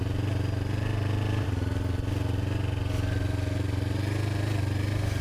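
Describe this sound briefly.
Honda CB500X's parallel-twin engine running while the bike rides slowly: a steady, pulsing exhaust note, the revs rising and dipping a little.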